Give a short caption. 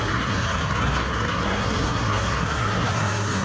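Boeing 767-300 freighter's twin jet engines running at taxi power: a steady, loud rumble and whine.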